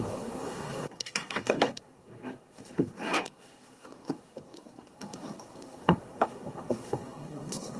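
Close handling noise: a quick run of irregular clicks and rubs, then a longer scrape about three seconds in, followed by a few scattered clicks. The steady background hiss cuts out about half a second in.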